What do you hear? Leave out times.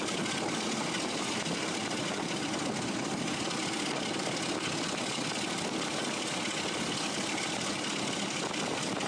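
A British Rail Class 33 diesel locomotive's Sulzer eight-cylinder engine working steadily under power, heard close by from a moving train with wind rushing over the microphone.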